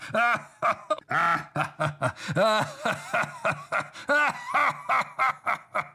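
A man's voice acting out a long bout of laughter for a character: quick, pitched 'ha' pulses, about four a second, that fade out near the end.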